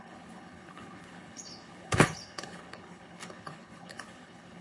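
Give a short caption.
Metal clinks and knocks of hand tools and parts during disassembly of an air compressor's tank and cast-iron pump head, scattered and sharp.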